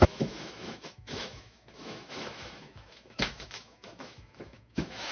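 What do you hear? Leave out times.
Unpacking handling noise: aluminium machine parts and packing foam rubbing and shifting in a cardboard box, with scattered knocks.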